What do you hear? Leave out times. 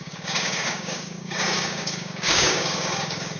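Lorry engine idling with a steady, evenly pulsing hum.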